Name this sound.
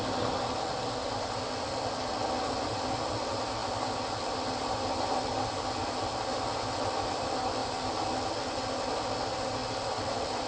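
milling machine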